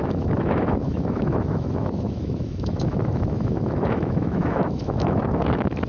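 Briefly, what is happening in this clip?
Wind buffeting the microphone, a steady low rumble, under people talking.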